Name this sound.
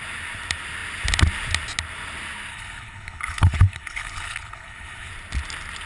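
skis on snow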